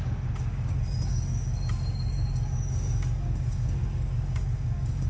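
A car's steady low engine and road drone heard from inside the cabin, with faint regular ticks about every two-thirds of a second.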